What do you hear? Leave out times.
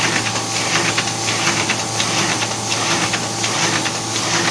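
Automatic sheet-fed die-cutting machine running: a steady mechanical hum with a strong hiss.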